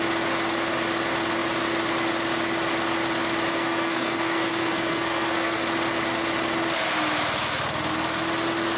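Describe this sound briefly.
Motorised grass chopper running at speed with a steady whine over the rattle of its blades.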